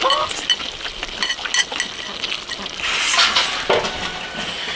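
Chopsticks clicking and tapping against rice bowls and a metal serving pot, with the mouth sounds of people eating, in a run of short sharp clicks.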